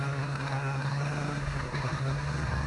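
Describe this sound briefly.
Yuneec Q500 Typhoon quadcopter's electric motors and propellers humming steadily, picked up by the camera on the drone itself.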